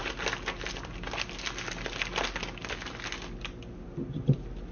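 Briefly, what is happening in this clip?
Crinkly wrapper of a Nature Valley crunchy granola bar being crushed and squeezed, breaking the bar into small pieces inside.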